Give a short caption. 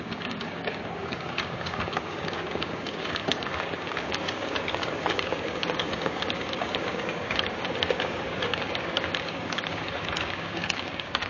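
Model train, a streamlined A4-type locomotive hauling a rake of coaches, running on the layout track: a steady rumble with a dense clatter of small clicks, loudest as the coaches pass close.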